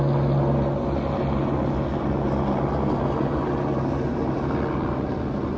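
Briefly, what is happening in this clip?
A motor running steadily over a rushing noise.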